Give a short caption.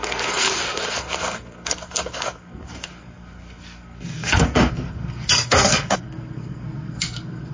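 Kitchen handling sounds: a few sharp knocks and clatters as an air fryer basket and a metal pizza pan are moved and set down on a stainless-steel counter, with a stretch of rustling between them.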